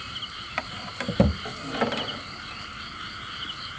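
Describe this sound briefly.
Night chorus of frogs and insects.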